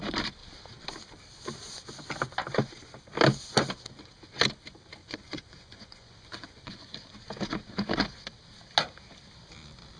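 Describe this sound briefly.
Scattered plastic clicks, knocks and scrapes as a screwdriver works the plastic cowl cover below a Mercedes W202's windshield loose from its clips, some clicks sharp and loud, at irregular intervals.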